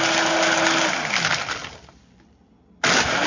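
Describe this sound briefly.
Frappe maker's built-in blender running its blend cycle with a steady motor whine.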